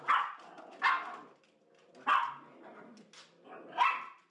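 A small dog barking four times, loud and short, at a cat perched above it on a cat tree.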